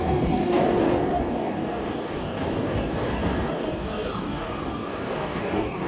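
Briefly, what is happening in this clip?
An R160 subway train pulling into the station and slowing, its propulsion whine falling steadily in pitch as it brakes, over the rumble of the wheels on the rails with a few sharp clacks over rail joints.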